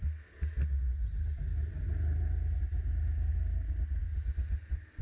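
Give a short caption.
Onboard sound of a two-seater rental kart's 270 cc four-stroke engine running under throttle, a heavy low rumble that dips briefly a few times as the driver lifts for corners.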